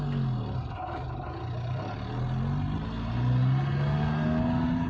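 Vehicle engine pulling away and accelerating, its pitch climbing and dropping back about three times as it works up through the gears.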